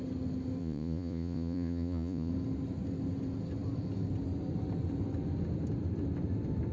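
Airliner cabin noise from a window seat: the jet engine running with a steady hum over a low rumble as the plane rolls along the ground. The hum fades slightly about halfway through.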